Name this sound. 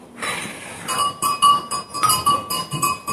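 goat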